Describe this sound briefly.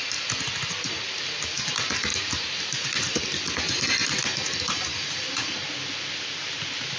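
Typing on a computer keyboard.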